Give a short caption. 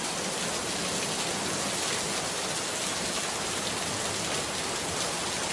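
Steady rain: a continuous hiss, dotted throughout with the patter of individual drops.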